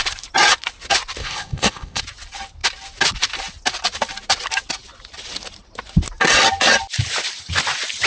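Long-handled garden hoe chopping and scraping through soil and dry leaf litter in quick, irregular strokes, with a longer, louder scrape and rustle about six seconds in.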